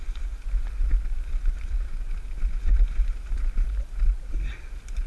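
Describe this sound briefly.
Bicycle riding over a rough dirt footpath: a steady low rumble of wind and vibration on the microphone, with scattered knocks and rattles from bumps in the path.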